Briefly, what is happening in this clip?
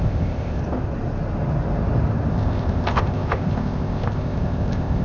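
Truck's diesel engine running, heard from inside the cab.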